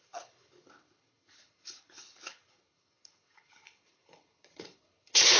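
Small electric spice grinder switched on near the end, running loudly and steadily as it grinds almonds, cashews, poppy seeds and melon seeds with a little water into a paste. Before it, light clicks and rustles as the jar is loaded and set on the motor base.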